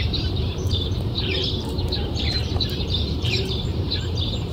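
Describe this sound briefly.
A flock of Eurasian tree sparrows chirping faintly.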